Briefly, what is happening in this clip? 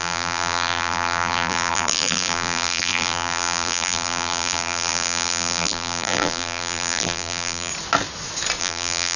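Irregular knocks and clinks as an old Optimus 415 paraffin blowtorch and its small metal parts are handled and set down on a metal sheet on a workbench, with a cloth rustling around it.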